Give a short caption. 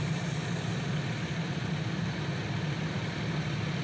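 Car running in traffic: steady engine and road noise with a strong low rumble.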